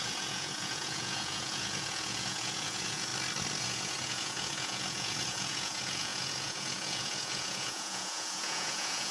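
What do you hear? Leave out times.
Oxy-fuel cutting torch on a CNC cutting machine burning through 20 mm mild steel plate: a steady, loud hiss of the cutting oxygen jet, with a faint steady hum underneath.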